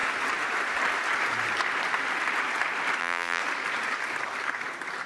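Audience applauding, the clapping thinning out and dying away near the end.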